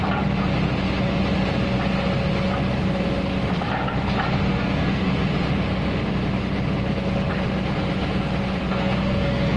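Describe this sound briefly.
Kobelco hydraulic excavator's diesel engine running steadily during a performance test.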